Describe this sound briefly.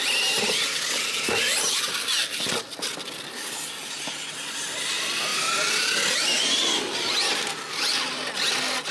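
R/C monster truck motors whining, the pitch rising and falling over and over as the trucks speed up and slow down, with repeated sharp knocks from the trucks hitting the dirt and ramps.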